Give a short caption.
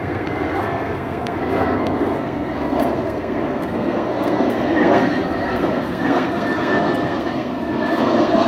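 An aircraft flying over.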